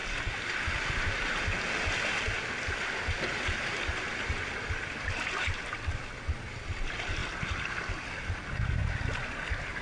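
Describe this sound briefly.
Small sea waves sloshing and lapping right at the microphone, with frequent low thuds and rumbles from wind buffeting or handling.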